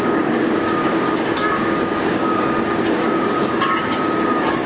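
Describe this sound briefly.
Loud steady rumble of fire apparatus diesel engines running beside a large building fire.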